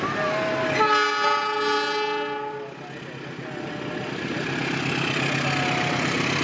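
Diesel locomotive horn sounding one steady blast of about a second and a half, a little over half a second in, over the steady running of the locomotive and its passenger coaches passing close by.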